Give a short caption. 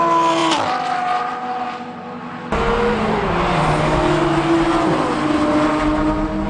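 Sports cars driving past at speed on a race circuit, among them an Audi R8 with its 5.2-litre V10: engine notes rise and fall as the cars accelerate and go by, with a few abrupt cuts from one pass to the next.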